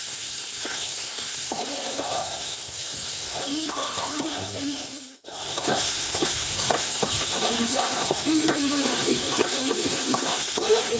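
Food frying in a pan, sizzling steadily while it is stirred, with small clicks of the utensil. The sound drops out briefly about five and a half seconds in, then the sizzle comes back louder.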